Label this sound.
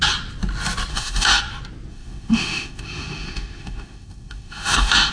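vegetable peeler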